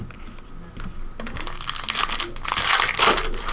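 Wrapper of a Panini Contenders Football trading card pack crinkling and tearing as it is opened, building from about half a second in and loudest about two and a half seconds in.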